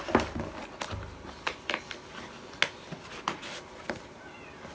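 A cardboard product box being handled: a scatter of light taps and clicks with soft rustling as the box and its sleeve are slid and pressed together.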